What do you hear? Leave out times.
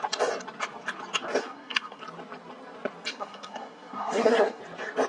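A person eating noodles in broth with chopsticks: a few loud slurps.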